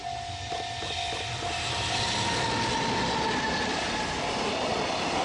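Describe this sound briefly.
Japanese level-crossing bell ringing in a steady, rapid ding-ding.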